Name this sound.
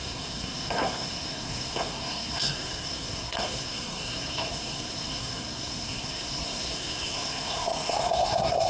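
pouring liquid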